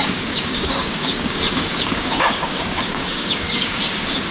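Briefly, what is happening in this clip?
Chickens clucking over a steady background hiss.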